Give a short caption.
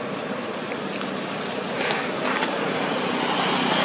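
A distant engine passing.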